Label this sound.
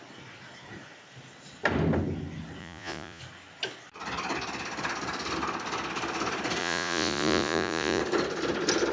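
tractor engine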